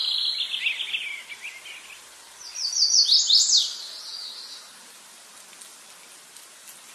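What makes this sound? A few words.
bird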